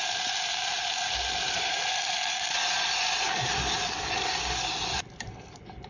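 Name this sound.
cooking pan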